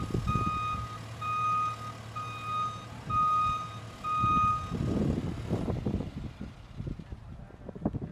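Reversing alarm of a SkyTrak telehandler beeping about once a second over its diesel engine running, as the machine backs up carrying a shed. The beeping stops about five seconds in, followed by a few rough low noises.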